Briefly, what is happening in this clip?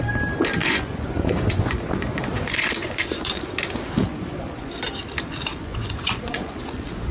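Hanging plastic rattles and rings on a baby play gym clacking and rattling as a baby grabs and knocks them: irregular sharp clicks and short bursts of clatter.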